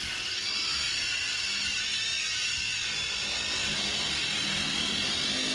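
Angle grinder with a cut-off wheel cutting through a steel weld on a truck's bed side, a steady high-pitched grinding.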